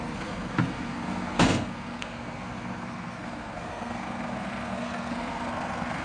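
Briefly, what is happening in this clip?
A Toyota Land Cruiser Prado's 1KZ-TE 3.0-litre four-cylinder turbo diesel idling steadily.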